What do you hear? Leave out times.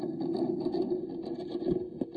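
A mini slinky mounted on a homemade horror noise box, stretched and bouncing, amplified through the box's distortion and echo. It makes a loud, dense scraping, rattling noise shot through with many sharp clicks.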